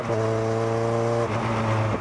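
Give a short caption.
Kawasaki Z900's inline-four engine under way through a Zard full exhaust system, revving up through the gears.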